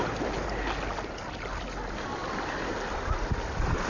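Small waves washing onto a sandy beach, briefly louder at the start, with faint distant voices of beachgoers.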